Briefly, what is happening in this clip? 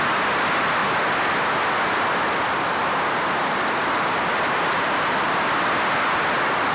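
Loud, steady rushing noise of the airstream and propeller heard from a camera mounted on an FPV Raptor radio-controlled plane in flight.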